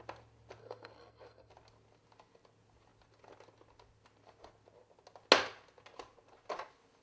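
Hard plastic parts of a 1981 Kenner Slave I toy being handled and pressed together: a run of light clicks and taps, with one sharp click about five and a half seconds in and a few more near the end.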